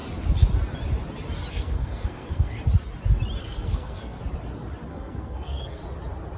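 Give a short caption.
Several birds chirping and calling in short, quick rising and falling notes, over an irregular low rumble with occasional thumps.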